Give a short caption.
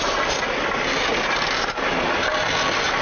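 Isle of Man Railway steam tank locomotive No. 4 Loch standing and hissing steam.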